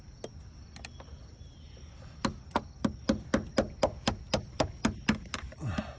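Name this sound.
putty knife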